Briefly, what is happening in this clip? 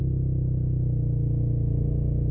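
Snowmobile engine running under load while pushing through deep snow.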